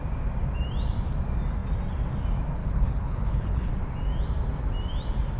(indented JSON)
{
  "date": "2021-05-03 04:30:00",
  "description": "04:30 Berlin, Königsheide, Teich - pond ambience",
  "latitude": "52.45",
  "longitude": "13.49",
  "altitude": "38",
  "timezone": "Europe/Berlin"
}